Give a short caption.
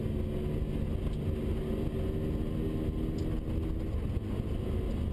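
BMW 320/6's straight-six engine under load, heard from inside the cabin over road and tyre rumble.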